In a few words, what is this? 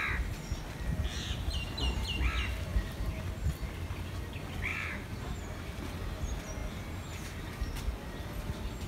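crow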